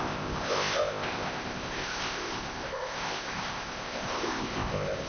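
About 700 gallons of water sloshing and splashing in an inflatable pool inside a moving truck's cargo box, surging over the rim onto the floor as the truck drives. A loud, continuous rush of water.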